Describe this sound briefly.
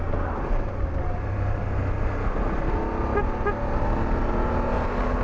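BMW F 850 GS parallel-twin engine running at road speed under a heavy rumble of wind on the microphone.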